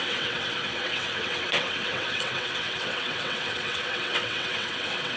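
Utensil against a ceramic bowl during a meal: one sharp clink about one and a half seconds in, then a couple of faint ticks, over a steady hiss.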